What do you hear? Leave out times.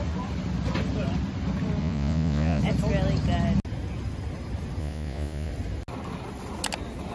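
Outdoor ambient sound: a steady low rumble with people's voices talking faintly in the background, changing abruptly at the cuts between short clips.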